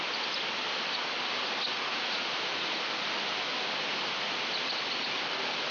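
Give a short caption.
Steady, even hiss of background noise.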